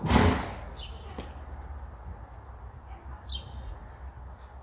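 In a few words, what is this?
bird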